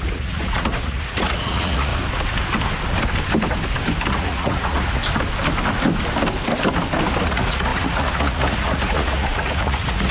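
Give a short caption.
Wind buffeting the microphone and water rushing and splashing along the hulls of an A-Class catamaran sailing at speed, with frequent small splashes of spray.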